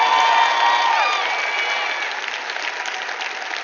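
Audience applauding, the applause fading over the few seconds, with a few voices calling out from the crowd in the first second or two.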